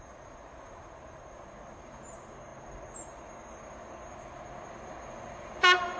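Class 66 diesel locomotive's two-stroke V12 engine working as it hauls a loaded freight train closer, growing slowly louder, with one very short toot on its horn near the end.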